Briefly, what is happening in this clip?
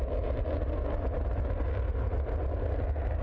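Panavia Tornado's two RB199 turbofan engines running in afterburner through the takeoff roll, lift-off and climb-out: a loud, steady jet roar.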